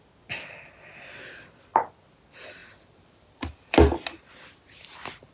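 Handling noises from a squeezed makeup tube and hands: soft rustles, a sharp click about one and a half seconds in and a louder knock about three and a half seconds in.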